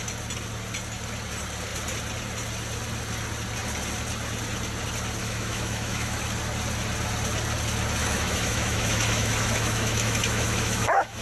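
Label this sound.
dog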